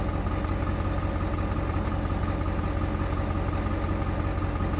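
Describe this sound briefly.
Air compressor running steadily: a constant motor hum with a fast, even low pulse.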